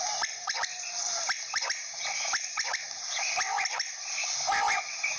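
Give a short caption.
Common quail calling: a dense run of short, sharp repeated notes over a steady high hiss.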